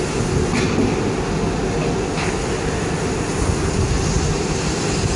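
Steady hiss and hum of a CO2 laser die-board cutting machine running as it cuts, with a few faint clicks in the first few seconds.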